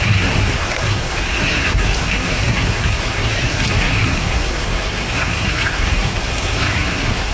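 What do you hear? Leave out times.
Double-bladed kayak paddle stroking through the water: repeated splashing and dripping from the blades, with a few sharp clicks, over a steady low rumble.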